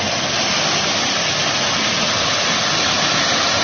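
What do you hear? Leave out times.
Waterfall in full flow.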